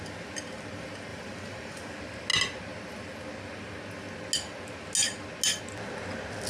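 Metal knife and fork clinking against a ceramic plate: about five sharp clinks spread over a few seconds, the loudest near the middle.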